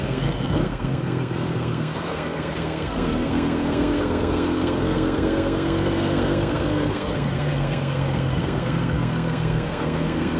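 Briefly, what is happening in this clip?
Honda Dream 100's small single-cylinder four-stroke engine running under way as the bike is ridden, its pitch rising and dropping back several times as the rider speeds up and eases off.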